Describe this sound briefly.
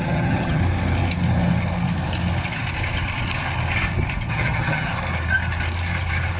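John Deere 7820 tractor's diesel engine running steadily under load while it pulls a disc harrow through stubble, with the rattle and scrape of the discs working the soil.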